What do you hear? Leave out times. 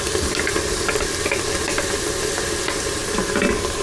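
Diced onion and celery sautéing in an Instant Pot's stainless inner pot on the sauté setting: a steady sizzle, with a wooden spoon stirring, scraping and knocking against the pot.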